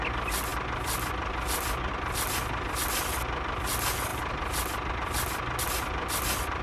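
A steady low engine drone like an idling truck, with a dry hiss repeating about twice a second over it.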